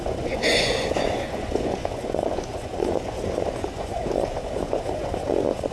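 A horse's hoofbeats on sand arena footing, muffled and irregular, heard from the saddle. A brief high-pitched squeak about half a second in.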